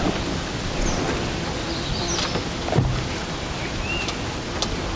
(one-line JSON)
{"title": "Wikiwemikong, Ojibwe First Nation, Manitoulin Island, Ontario - Wikiwemikong, Ojibwe First Nation, Manitoulin Island, Ontario", "date": "2009-07-11 04:30:00", "latitude": "45.53", "longitude": "-81.85", "altitude": "190", "timezone": "Europe/Berlin"}